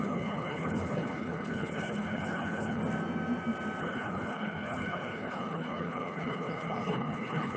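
2006 Orion VII CNG transit bus with a Cummins C Gas Plus engine and Voith DIWA D864.3 transmission running along steadily. Engine and road noise carry a steady high whine made of several tones that sag slightly in pitch.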